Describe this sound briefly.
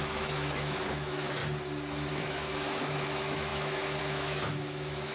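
Numatic Henry Wash spray-extraction vacuum running steadily with a constant motor whine while its floor tool is pushed across a wet concrete floor. Frequent knocks and clatters come from the tool striking the floor and the steel base frame.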